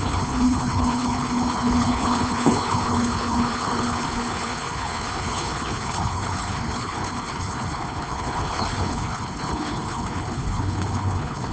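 Rava uttapam batter of semolina, curd and chopped vegetables frying in hot oil and mustard seeds in a pan, a soft steady sizzle as it is poured in and spread with a steel spoon. One light tick about two seconds in.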